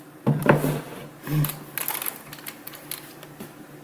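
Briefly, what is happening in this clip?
Plastic clicks and rustling from over-ear headphones being handled and pulled off, a quick irregular run of small knocks close to the microphone.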